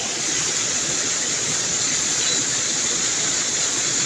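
Steady rush of a waterfall and its stream pouring over rocks.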